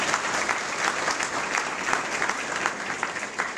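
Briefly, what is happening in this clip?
Audience applauding: many people clapping their hands together.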